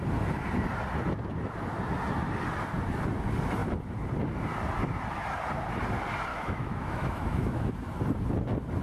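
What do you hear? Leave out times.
Intermodal freight train of container wagons passing at speed close by: a steady loud rumble of wheels on rails and wagons rushing past.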